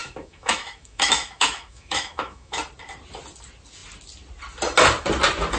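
Plastic toys being handled on a carpeted floor: a string of light clicks and taps, with a few louder knocks about four and a half to five and a half seconds in.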